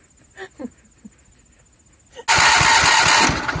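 An old Owatonna 310 skid-steer loader's engine starts up suddenly about two and a half seconds in and runs loudly. Before that there are only a few faint ticks.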